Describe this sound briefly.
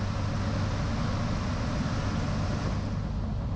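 Luscombe Observer light aircraft's engine and propeller droning steadily in flight, with rushing wind over the microphone. The wind hiss swells and fades several times.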